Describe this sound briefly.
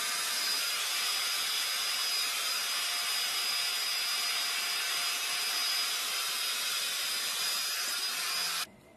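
Conair InfiniPro hot air spin brush running, a steady rush of blown air with a thin high motor whine.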